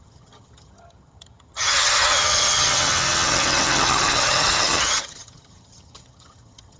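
Denzel cordless reciprocating saw running for about three seconds, starting sharply about one and a half seconds in and cutting off suddenly.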